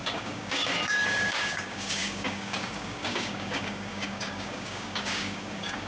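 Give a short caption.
Glasses and bottles clinking as they are handled and set down on a steel bar counter.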